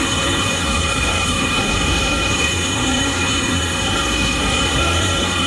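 MPCNC Lowrider 2 CNC router running its finishing pass in foam with a 1/8 inch ball-nose bit: a steady electric whine and hum made of many held tones, without change.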